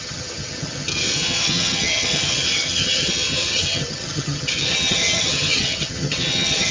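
Delta 6-inch bench grinder running with a Scotch-Brite wheel as a cast hand wheel is pressed against it for polishing. An abrasive hiss comes in about a second in and breaks off briefly twice as the piece is lifted and repositioned, over the steady hum of the grinder's motor.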